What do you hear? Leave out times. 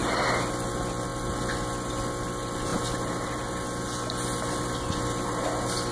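Low, steady electrical hum, with a few faint, brief sounds over it.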